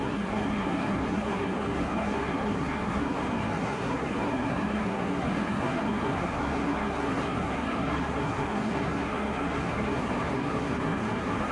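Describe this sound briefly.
Meitetsu 3100 series electric train running at steady speed, heard from inside the car.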